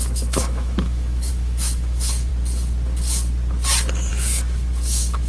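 Bristle brush strokes of oil paint on the painting surface: a run of short, scratchy swishes about two a second, over a steady low hum.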